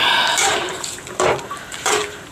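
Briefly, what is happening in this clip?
Flat metal spatula stirring pasta in sauce in a metal kadai, clinking and scraping against the pan with irregular taps and short scrapes, a few of them louder.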